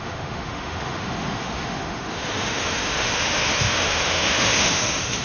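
Small sea waves washing up onto a sandy beach. A wave's hiss swells about two seconds in and fades off near the end.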